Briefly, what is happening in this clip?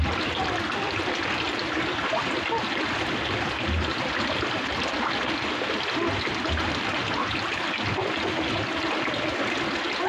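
Steady trickle of running water.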